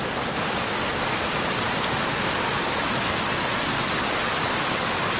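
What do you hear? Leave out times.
Rushing water, a steady even hiss.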